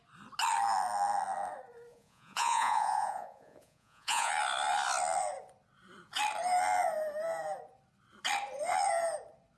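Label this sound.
dog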